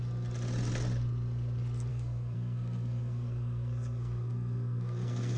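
Steady hum of an industrial sewing machine's motor running idle. Denim rustles as it is shifted under the presser foot, about half a second in and again near the end.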